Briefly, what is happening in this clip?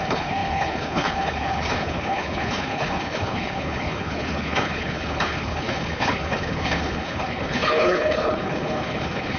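Passenger coaches of a steam-hauled rail tour rolling slowly past over pointwork, the wheels clicking irregularly over rail joints and crossings, with a faint steady whine underneath.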